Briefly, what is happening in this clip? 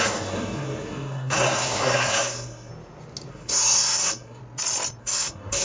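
Electric knife sharpener's motor starts up with a low hum, and a steel knife blade is drawn through its grinding-wheel slot in three slow grinding strokes, sharpening the edge.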